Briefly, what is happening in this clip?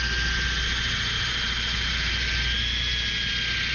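Handheld power tire grinder working the tread of a dirt late-model racing tire on a tire-prep stand. A steady high-pitched motor whine sits over a grainy hiss and a low hum, with only slight wavers in pitch.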